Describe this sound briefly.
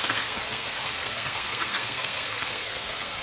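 Chopped onion and cumin seeds sizzling steadily in hot oil in a nonstick frying pan, stirred with a silicone spatula.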